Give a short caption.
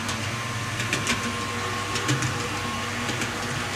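Two TT-scale model railcars of the ČD class 850 running on track: a steady electric motor hum with frequent light clicks of wheels over rail joints and turnouts.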